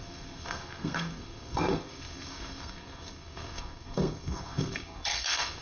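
Gloved hands handling cardboard trading-card hobby boxes: scattered light taps, clicks and rustles, a few of them a little louder about one and a half seconds in and near the end, over a low steady hum.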